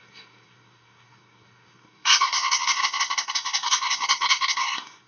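Plush squirrel toy's squeaker squeezed in a puppy's mouth: a loud, rapidly warbling squeak lasting nearly three seconds, starting about two seconds in and dropping in pitch as it ends.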